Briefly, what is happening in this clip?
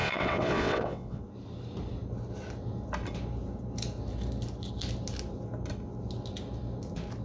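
Kitchen prep handling: scattered knocks and clinks of bowls, a plate and a knife on a wooden cutting board.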